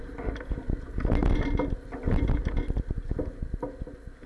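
Clacks and bumps of a bicycle in motion, carried through the action camera's enclosed waterproof case, as a dense run of irregular knocks over a low rumble. The knocking is heaviest in the middle and thins out near the end.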